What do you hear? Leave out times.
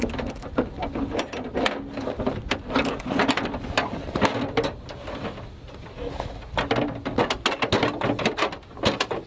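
Irregular rustling, knocking and clattering of gear being handled and moved.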